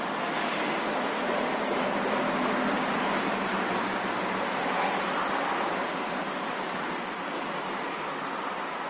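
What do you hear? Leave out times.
Steady city street and traffic noise.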